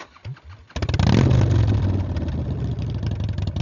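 Harley-Davidson V-twin motorcycle being started: a brief crank, then the engine catches about a second in with a quick rev and settles into a steady, rapidly pulsing idle.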